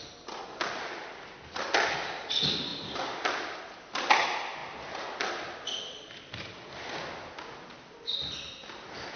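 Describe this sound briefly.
Squash ball being struck back and forth in a long rally.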